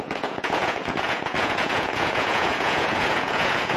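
A string of firecrackers going off: a rapid, continuous crackle of many small bangs.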